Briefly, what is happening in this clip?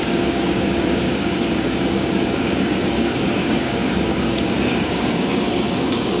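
JCB backhoe loader's diesel engine running steadily as the backhoe arm digs into rocky hillside soil.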